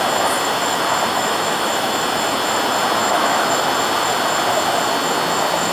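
Night crickets chirping in a steady, high, pulsing trill, faint under a low hiss.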